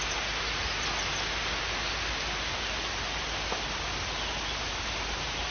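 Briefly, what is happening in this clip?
Waterfall pouring down a rock face onto boulders: a steady, even rush of water.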